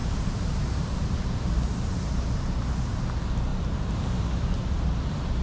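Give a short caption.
Tropical-storm wind and heavy rain, a steady dense rush with a low rumble of wind on the microphone.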